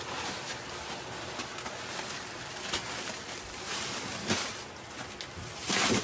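Full plastic rubbish bags rustling as they are carried and set down, a few short crinkles with the loudest about six seconds in, over a steady low background hiss.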